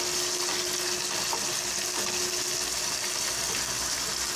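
Ground beef sizzling as it browns in a little vegetable oil in a pan: a steady frying hiss with scattered small crackles, while a wooden spoon stirs through the meat.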